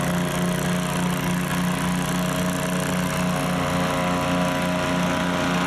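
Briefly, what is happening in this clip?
SM-440 airboat's aero-unit engine and propeller running steadily under a full load, holding a constant pitch with no revving.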